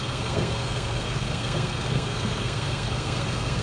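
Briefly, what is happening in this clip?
Mercedes-Benz C300 engine idling with a steady, even hum.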